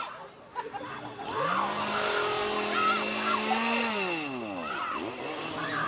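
Chainsaw engine revved up about a second in and held at high speed for a couple of seconds, then falling in pitch and settling back to a lower, steady run. Shrieks and voices come over it.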